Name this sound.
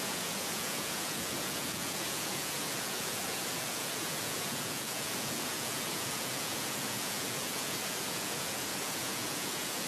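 waterfall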